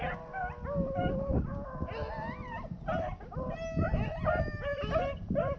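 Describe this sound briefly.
A pack of rabbit dogs baying and howling in full cry on a rabbit's track, several voices overlapping in long drawn-out bays, with wind rumbling on the microphone.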